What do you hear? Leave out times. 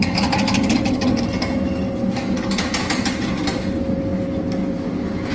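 Nobel motor-driven supari (betel nut) cutting machine running steadily, slicing betel nuts. A steady hum sits under a dense, rapid rattle of clicks from the cutting.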